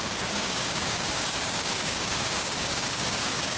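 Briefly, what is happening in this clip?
Steady rain falling during a thunderstorm, with a few sharp ticks scattered through it; no thunder.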